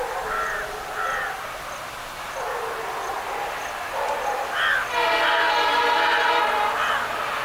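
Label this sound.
crow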